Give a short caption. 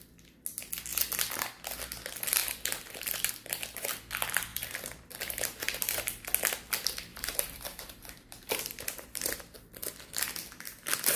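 Foil Pokémon booster pack wrapper crinkling in irregular bursts as it is torn open and handled by hand, with short pauses between.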